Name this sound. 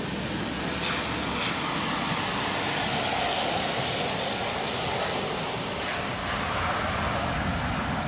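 rain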